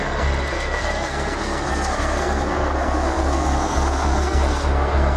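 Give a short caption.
Airbus A319's CFM56 jet engines on low final approach, passing close: a steady jet roar with a high fan whine that slowly falls in pitch as the aircraft goes by.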